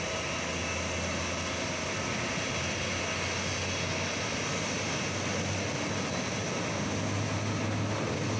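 Airbus A320's jet engines running at low power as the airliner taxis, a steady rush with a low hum, growing a little louder near the end.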